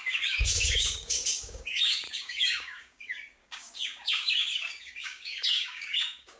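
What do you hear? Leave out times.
Several budgerigars chattering and warbling without pause, a dense mix of short chirps and squawks.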